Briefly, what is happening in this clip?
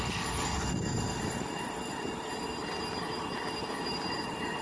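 CSX diesel freight locomotives running.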